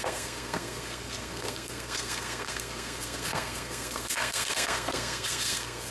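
Cardboard box packaging being handled: a few light knocks and taps, then, about four seconds in, a quick run of scraping and rustling as the tight-fitting sleeve is worked off the inner box.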